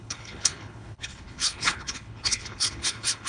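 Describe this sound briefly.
A bolt being tightened with a hand tool on a steel garden cart frame.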